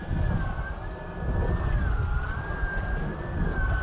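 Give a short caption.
Fishing reel winding line in against a hooked fish.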